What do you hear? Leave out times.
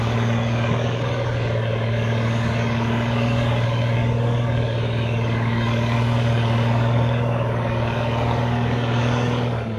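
Diesel engine of an old 11-yard self-propelled scraper running under load as it drives by.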